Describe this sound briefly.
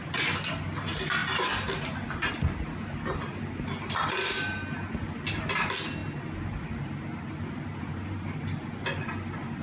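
Metal parts and hardware of a Hunter Pacific Aurora ceiling fan being handled.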